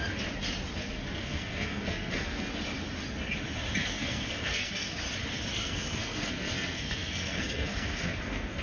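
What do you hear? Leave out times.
Intermodal container freight train hauled by an E494 electric locomotive rolling past.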